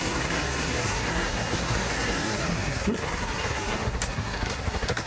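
Honda CRF250M's single-cylinder four-stroke engine running under the rider, with wind and road noise. Past the middle it settles into a slow, even low-revving beat.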